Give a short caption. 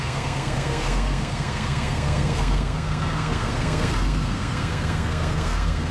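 Bucket truck's engine running steadily to power the hydraulic boom as it raises the bucket up the palm trunk.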